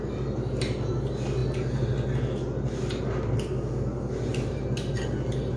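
Eating sounds from a meal eaten by hand: scattered light clicks and soft squishes of fingers working rice on a ceramic plate, with the odd tap of a spoon, over a steady low hum.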